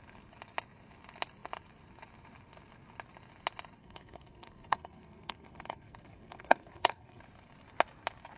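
Diced meat frying in oil in a camping pot, with hot fat spattering in irregular sharp pops and crackles, a few a second. The loudest pops come about six and a half seconds in.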